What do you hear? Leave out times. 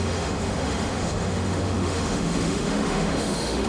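Tosaden streetcar running along the rails, with wheel and motor noise.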